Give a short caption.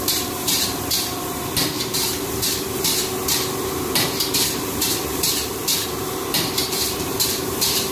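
Metal ladle clattering against a wok as rice is stir-fried over a gas burner, with sizzling underneath.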